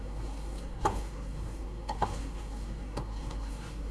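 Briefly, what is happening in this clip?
Dry roasted flattened-rice, maize-flake and puffed-rice mixture rustling steadily as it is stirred and tossed with a steel slotted spoon in a large steel bowl. A few sharp clinks of the spoon on the bowl.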